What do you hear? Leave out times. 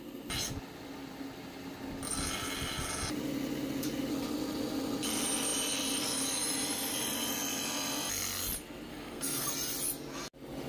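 Steel machete blade ground against a spinning shaft-mounted grinding wheel: a harsh grinding hiss over a steady low hum from the machine. It comes in several short stretches that cut off and restart abruptly.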